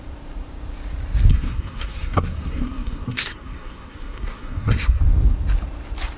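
Footsteps through grass and dry leaves: a few dull thumps with several short, sharp crackles in between.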